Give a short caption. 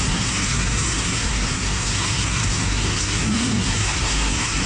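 Steady downpour of rain, an even hiss of falling water with a low steady rumble underneath.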